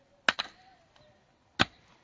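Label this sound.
tool strikes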